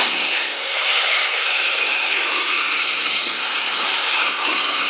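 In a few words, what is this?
angle grinder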